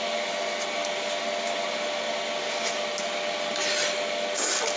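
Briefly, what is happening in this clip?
Steady hum of a Denford Orac CNC lathe standing with its spindle stopped.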